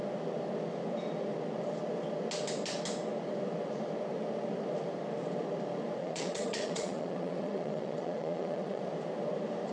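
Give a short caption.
Click-type torque wrench on the camshaft thrust plate bolts of a Gen 3 HEMI block, re-checked at 115 inch-pounds.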